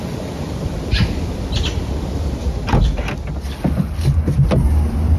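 A bag being loaded into a car's open boot: a few sharp knocks and thuds, the loudest about two and a half and four and a half seconds in, over a low steady rumble.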